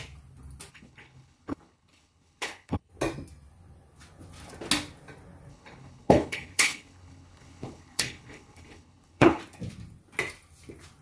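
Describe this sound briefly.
Irregular clicks and knocks of a folding laptop table being handled.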